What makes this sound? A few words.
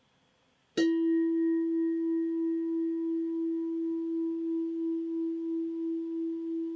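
bell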